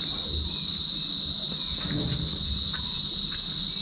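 Steady, shrill insect chirring, a continuous high drone from crickets or similar insects.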